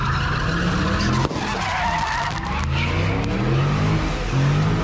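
A car spinning donuts, its tires squealing in a wavering screech while the engine revs rise and fall over and over. There is a single sharp crack about one and a half seconds in.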